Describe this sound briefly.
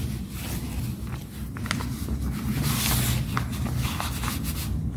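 Paper rustling and sliding as a loose ruled sheet is laid down and adjusted, with light scratches of a ballpoint pen on paper.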